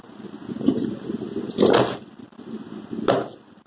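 Parcel packaging being handled: the plastic mailer and cardboard rustle and crinkle, with a loud sharp snap about two seconds in and a shorter click just past three seconds.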